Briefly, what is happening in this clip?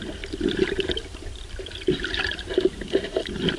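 Water sounds picked up by a camera filming underwater: a muffled wash of moving water and bubbling, with irregular pops and clicks.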